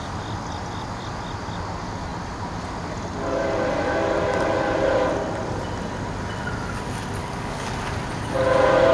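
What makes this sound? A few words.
train horn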